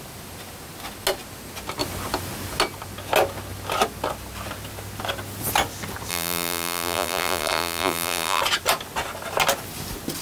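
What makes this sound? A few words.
plastic parts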